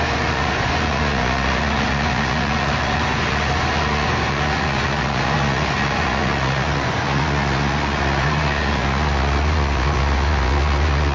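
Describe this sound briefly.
John Deere row-crop tractor's six-cylinder diesel engine running steadily close by, its low engine note unbroken.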